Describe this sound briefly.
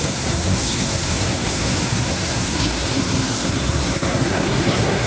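Waterfall pouring into a pool: a loud, steady rush of falling water that starts abruptly.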